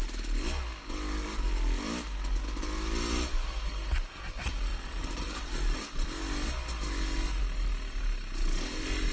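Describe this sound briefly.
Dirt bike engine being ridden, its revs rising and falling over and over, under heavy wind rumble on the microphone. There are occasional sharp knocks and clatter.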